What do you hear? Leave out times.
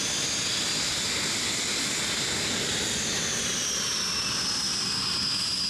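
Panavia Tornado's twin RB199 turbofan engines whining at taxi power.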